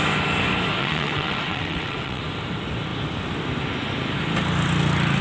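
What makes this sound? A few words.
airplane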